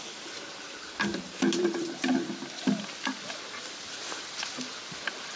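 Footsteps and camera-handling noise as someone walks quickly along a garden path holding the camera. A run of five heavier thuds about half a second apart comes in the middle, followed by lighter scattered clicks and rustles.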